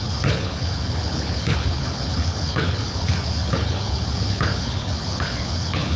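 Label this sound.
basketball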